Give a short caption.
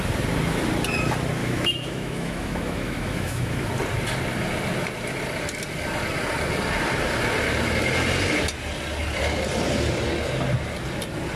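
Steady street traffic with vehicle engines, over fishballs sizzling as they deep-fry in a wok of oil.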